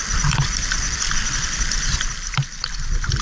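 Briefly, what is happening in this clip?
Water sloshing and splashing around a small fishing boat, with scattered knocks and clicks against the hull.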